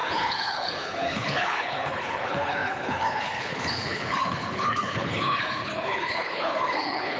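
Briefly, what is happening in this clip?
Basketball game in play on a hardwood gym floor: the ball bouncing, over a steady hubbub of players' and spectators' voices in a large gym.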